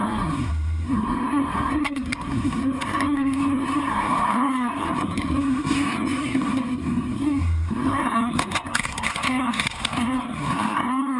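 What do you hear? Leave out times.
Jet ski engine running at speed, its pitch rising and falling over and over as the throttle and load change, with rushing water spray throughout.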